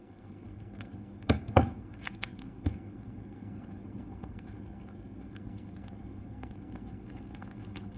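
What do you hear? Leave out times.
Small clear plastic packaging bag crinkling and tearing as a thin servo cable is pulled out of it.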